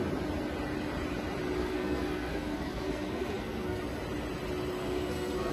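HDPE corrugated pipe extrusion line running: a steady mechanical whir with a constant hum, even throughout.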